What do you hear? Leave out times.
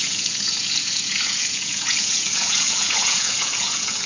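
Chicken deep-frying in hot oil in a steel pan: a steady, loud sizzle.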